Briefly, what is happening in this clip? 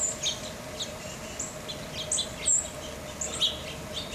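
Small songbirds giving many short, high chips and twitters, scattered and overlapping, over a steady faint hum.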